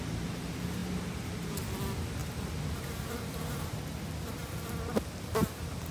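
An insect buzzing, a faint wavering hum that comes and goes, over a steady low rumble. Two sharp clicks come close together about five seconds in.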